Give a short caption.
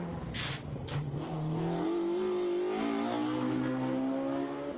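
Hillclimb race cars at full throttle, one after another, starting with a Ford Escort race car.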